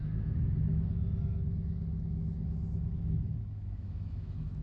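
Pickup truck engine running steadily at low speed with a low hum, easing off a little about three seconds in.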